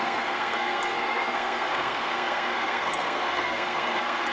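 Milling machine spindle running steadily with a 1/4-inch drill bit cutting into a small metal plate, an even whir with a few steady hum tones. A few light clicks come near the end.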